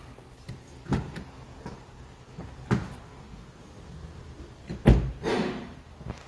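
Knocks and thumps of handling at an open car door: three sharp knocks about two seconds apart, the loudest about four and a half seconds in, with rustling between them.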